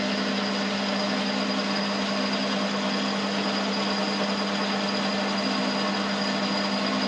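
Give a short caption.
Metal lathe running at a steady speed, a steady hum over a whirring noise, as its chuck spins an aluminium bar and a centre drill is fed into the bar's end.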